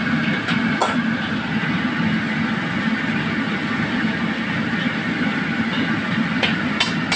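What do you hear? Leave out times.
Crabs deep-frying in a wok of bubbling oil: a steady sizzle over the rush of a commercial wok burner, with a few sharp clinks of a metal ladle against the wok.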